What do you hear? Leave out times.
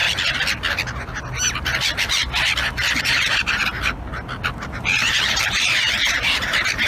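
A flock of black-headed gulls calling over one another in a dense, harsh chorus of short cries, with brief lulls.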